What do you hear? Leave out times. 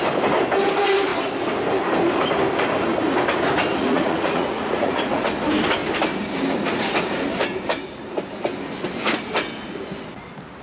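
A diesel freight train crossing a wooden trestle bridge.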